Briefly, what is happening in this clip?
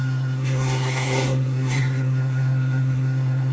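Hot air rework station running with its blower set low: a steady low hum with higher overtones.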